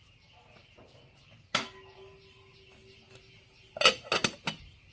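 Metal pot and lid clanking on an iron trivet over a wood fire. One sharp clank rings on for a couple of seconds, then a quick run of clanks comes as the lid is set on the pot.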